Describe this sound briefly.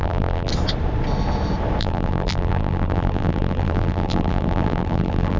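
Steady engine and road noise heard inside a lorry's cab while cruising at motorway speed.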